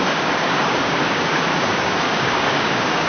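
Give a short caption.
Shallow, rocky creek rushing over stones in a steady wash of water.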